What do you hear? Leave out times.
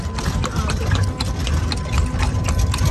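A carriage horse's hooves clip-clopping on an asphalt road as it pulls the carriage, a quick run of sharp clicks over a steady low rumble.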